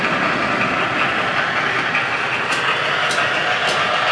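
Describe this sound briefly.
HO scale Märklin model freight train rolling along three-rail track: a steady whirring rattle of small metal wheels and motor, with a few sharp clicks over rail joints and switches.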